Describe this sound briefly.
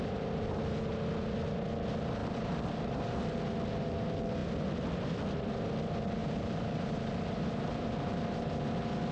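Cammed LS3 V8 of a Holden Commodore droning steadily at highway cruise.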